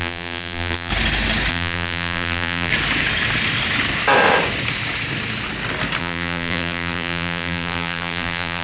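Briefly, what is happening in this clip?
Rain falling steadily.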